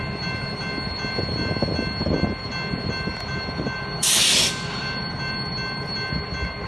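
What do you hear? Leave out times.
Diesel locomotives rolling slowly past, a steady low engine and wheel rumble.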